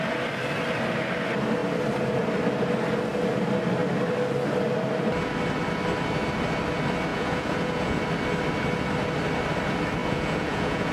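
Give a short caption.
Flight-line machinery running steadily, a weapons loader and aircraft ground equipment, with several steady whining tones over the engine noise.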